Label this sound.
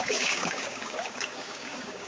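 stream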